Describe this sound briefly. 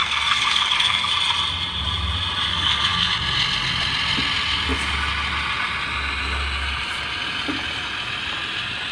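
HO scale model diesel locomotive running with a short train: the whine of its motor and gears, its pitch drifting slowly as the speed changes, over wheel noise on the rails.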